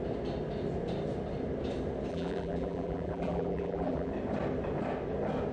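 Mechanical trip hammer running and striking a red-hot damascus shotgun-barrel tube, over a steady machine drone. The blows start about halfway through and come evenly, about two a second, as the soft wrought-iron tube is forged down in diameter.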